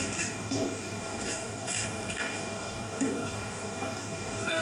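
A metal fork stirring beaten eggs and grated parmesan in a ceramic bowl: faint, irregular clicks and scrapes of metal on ceramic.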